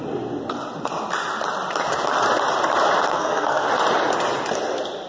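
Audience applauding: many people clapping, swelling after about a second and dying away near the end, with a few single sharp claps standing out.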